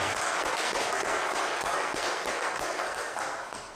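A group of people applauding, with a few louder single claps standing out in the patter; the applause dies away near the end.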